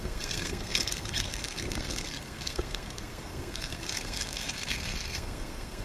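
A small plastic bag of soft-plastic fishing lures crinkling as it is handled, in two spells of a second or two each, over a faint low rumble.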